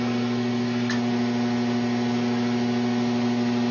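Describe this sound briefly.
Steady electrical hum from a homebrew 813 tube amplifier's high-voltage supply with 872A mercury vapor rectifiers, over a steady hiss, while the amplifier runs under load at about 500 watts out and 3,000 volts on the plates.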